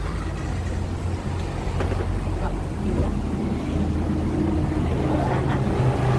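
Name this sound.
vehicle engine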